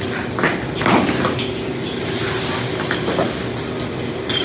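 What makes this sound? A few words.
saber practice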